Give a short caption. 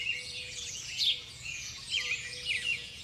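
Spring dawn chorus of many songbirds.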